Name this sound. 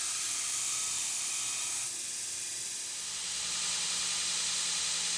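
belt grinder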